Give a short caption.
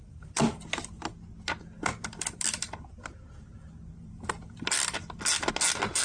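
Hand ratchet with an 8 mm socket working a screw inside a small generator's housing: a few scattered clicks and knocks as the socket is fitted.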